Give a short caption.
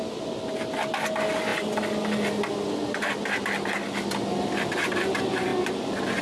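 Plastic scoop shovel scraping across a concrete floor in repeated runs of short, rasping strokes with brief pauses, clearing dirt and goat manure.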